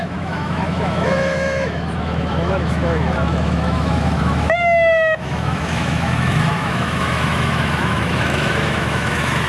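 Parade vehicles running past a crowd of chatting spectators, with short horn toots near the start and again about one and a half seconds in. About four and a half seconds in comes a loud horn blast, under a second long and rising slightly in pitch.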